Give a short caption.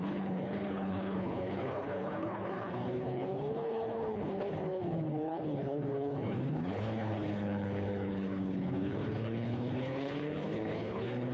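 Several stock front-wheel-drive cars racing on a dirt track, their engines overlapping and revving up and down as they accelerate and lift through the turns.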